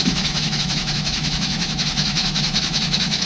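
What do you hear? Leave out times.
Rusty steel hand tool being scrubbed by hand to clean it: a steady dry scratching in long spells.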